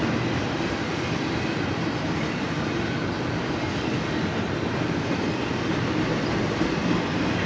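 BNSF double-stack intermodal freight train's container well cars rolling past, a steady noise of steel wheels on the rails.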